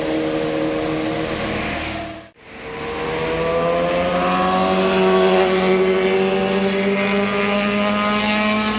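A motor vehicle engine running at a steady pitch, breaking off abruptly a little under two and a half seconds in. Then a second engine note comes in and climbs slowly in pitch as it accelerates, holds, and fades near the end.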